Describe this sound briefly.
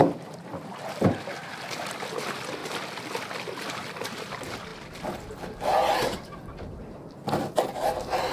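Chickens clucking and calling in short pitched calls.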